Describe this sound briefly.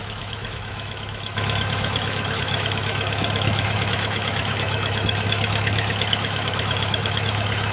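A fishing boat's engine running steadily underway, a constant low drone with the rush of water along the hull.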